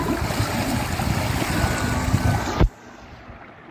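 Choppy seawater splashing and sloshing against the side of a fishing boat, with a single sharp knock about three seconds in, after which it drops much quieter.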